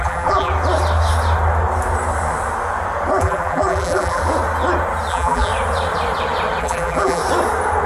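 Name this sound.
animal call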